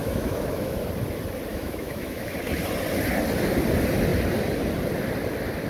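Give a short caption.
Ocean surf breaking and washing up the beach, with wind rushing over the microphone.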